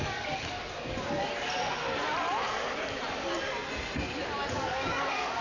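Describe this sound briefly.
Basketball bouncing on a hardwood gym floor, with spectators' voices throughout, echoing in a large hall.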